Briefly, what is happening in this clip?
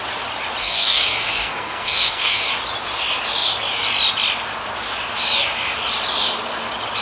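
Birds chirping.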